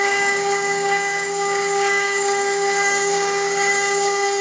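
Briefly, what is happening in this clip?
CNC router spindle running at speed with a steady high-pitched whine, its small cutter engraving a copper plate with a scratchy hiss.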